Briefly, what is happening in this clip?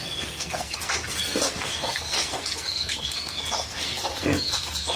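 Domestic pigs feeding from bowls: grunting, with many short wet clicks and knocks of chomping and bowl contact.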